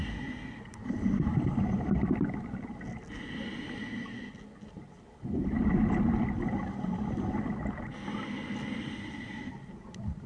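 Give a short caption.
Scuba diver breathing through a regulator underwater.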